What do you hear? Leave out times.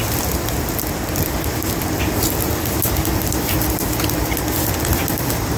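Wood fire burning in a metal fire pit, crackling and popping in scattered sharp snaps, over a low rumble of wind on the microphone.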